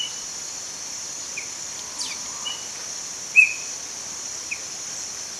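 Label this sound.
birds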